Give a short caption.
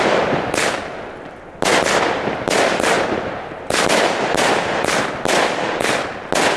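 Argento Jade Dragon firework cake firing shot after shot.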